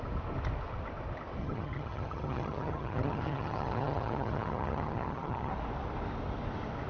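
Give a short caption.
Electric scooter ride heard from the rider's camera: steady, gusting low rumble of wind on the microphone and wheels rolling over pavement, with a faint steady hum.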